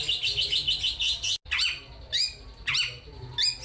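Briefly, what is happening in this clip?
Long-tailed shrike singing a harsh, rough chatter like a sewing machine.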